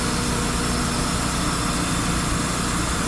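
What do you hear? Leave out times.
Wood-Mizer LT35 portable band sawmill running, its engine steady under load while the band blade saws through a shagbark hickory log.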